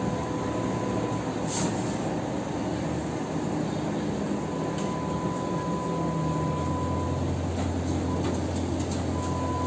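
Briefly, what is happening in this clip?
Hong Kong Light Rail car running between stops, heard from inside the car: a steady running rumble with a thin steady whine.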